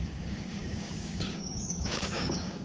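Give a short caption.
Water sloshing gently around a fishing kayak while an angler casts and reels a baitcasting rod, with scattered short rustles of handling.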